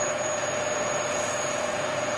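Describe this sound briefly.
Vacuum cleaner running steadily: an even drone with a constant whine.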